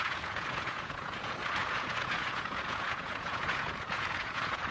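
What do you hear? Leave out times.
Steady rushing wind and road noise heard from a moving vehicle riding along a paved road, with no distinct engine note.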